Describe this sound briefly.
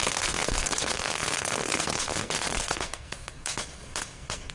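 A bundle of small 'Flashlight' youth fireworks going off together.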